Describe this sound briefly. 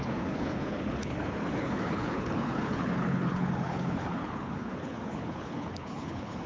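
Street traffic passing: steady road noise.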